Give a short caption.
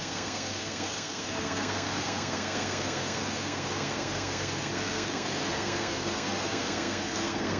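Street sweeper's engine running with a steady hum while its steel brushes scrub the brick paving, trying to loosen burnt-on remains of aluminium and plastic chairs.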